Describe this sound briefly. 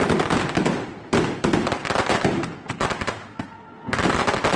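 Fireworks barrage: a dense, rapid run of bangs and crackling that keeps going, broken by a few short lulls.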